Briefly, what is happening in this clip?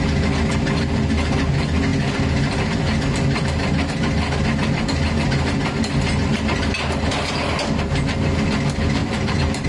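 Electric forge blower running with a steady low hum.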